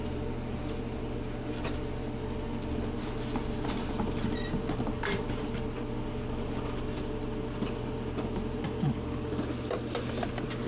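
Steady low hum of background noise with scattered light clicks and knocks.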